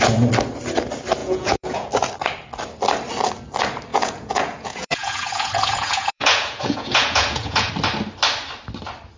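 Kitchen knife chopping cabbage on a wooden cutting board, quick strokes several a second. About two-thirds through, water splashes as button mushrooms are tipped into a steel bowl of water.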